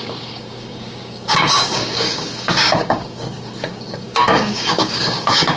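A wooden spoon stirring thick, sticky homemade play-dough in a metal non-stick saucepan, scraping the pan and knocking against its sides in irregular sharp knocks, the loudest a little under one and a half seconds in and twice in quick succession about three-quarters of the way through.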